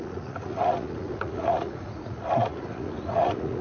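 Knife cutting a thin rolled sheet of maida dough into strips on a wooden board: a short cutting stroke a little under once a second, six in all, over a steady low hum.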